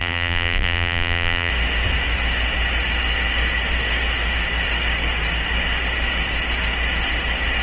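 Steady background hiss with a low hum underneath: constant room or recording noise, with no distinct events.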